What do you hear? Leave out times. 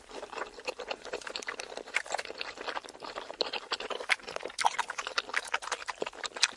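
Close-miked ASMR eating sounds.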